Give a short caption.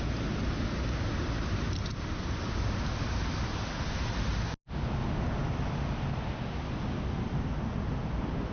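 Waterfall rushing.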